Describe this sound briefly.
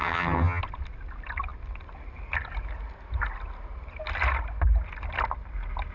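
Seawater splashing and sloshing against a surfboard and a board-mounted action camera at water level, in uneven bursts like paddle strokes over a low rumble of water and wind.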